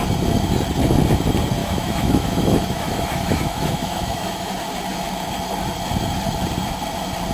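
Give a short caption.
Steam locomotive working along the line.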